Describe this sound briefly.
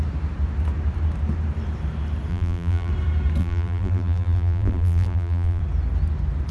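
Water sloshing and splashing as a hooked fish is scooped into a landing net.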